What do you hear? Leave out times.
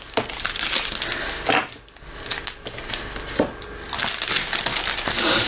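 Paper wrapping on a gift package being crumpled and torn open by hand: a dense, irregular run of rustles and crackles.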